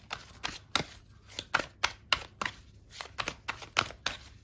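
A tarot deck being shuffled by hand, overhand: a quick, irregular run of card flicks and slaps, about four or five a second.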